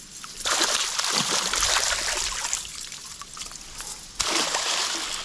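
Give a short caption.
Water splashing and sloshing in several bursts, with small clicks and rustles between.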